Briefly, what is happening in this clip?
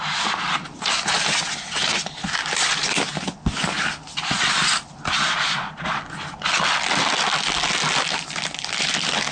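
Cardboard retail packaging handled and opened by hand: scattered rustles, scrapes and taps.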